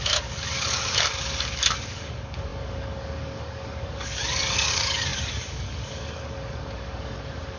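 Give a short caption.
Power drills turning a cylinder-liner counterbore cutter on a Detroit Diesel Series 60 14-litre engine block.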